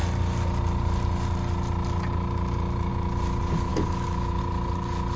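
Steady machine hum, like a small electric motor running, with a constant higher whine above it.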